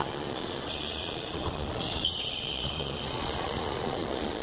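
Futsal being played on a hard indoor court in a large, echoing hall: sneakers squeaking on the floor in long high squeals, and the ball being kicked, with several short sharp thuds.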